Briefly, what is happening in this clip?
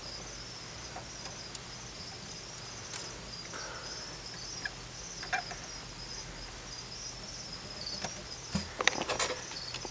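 Crickets chirping steadily in a high, fluttering trill, broken by several short bursts of rustling and clicking.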